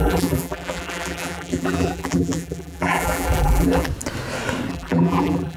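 Autoprop H6 feathering propeller being handled on a wooden workbench: irregular metallic clinks, knocks and scrapes as the hub and a loosened blade are turned and shifted.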